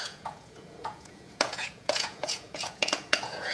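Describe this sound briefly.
A metal spoon scraping and tapping against a glass mixing bowl as thick cake batter is scraped out into a cake tin. The sound comes in quick runs of clicks and scrapes.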